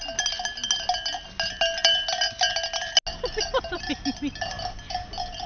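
Metal bells on a grazing flock of sheep clanking irregularly, with many quick, overlapping strikes ringing at the same few pitches.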